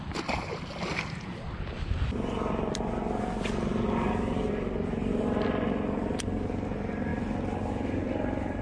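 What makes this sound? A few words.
engine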